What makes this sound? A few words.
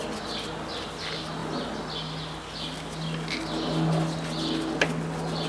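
bird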